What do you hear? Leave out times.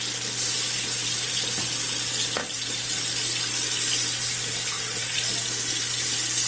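Bathroom tap running steadily into a sink, over a steady low hum.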